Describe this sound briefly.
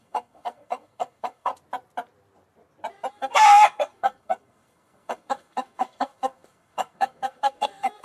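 Animal calls.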